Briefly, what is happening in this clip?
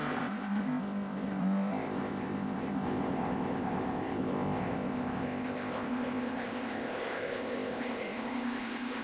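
MG ZR 105 race car's 1.4-litre four-cylinder engine running hard at high revs, its pitch held nearly steady for long stretches.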